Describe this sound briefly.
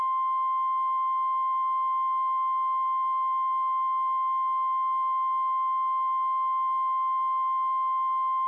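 Broadcast 1 kHz reference tone.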